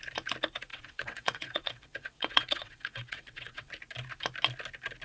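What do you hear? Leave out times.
Typing test on a mechanical keyboard with Akko Penguin silent tactile switches, Maxkey SA-profile ABS double-shot keycaps, an FR4 plate and a Tofu60 aluminium case.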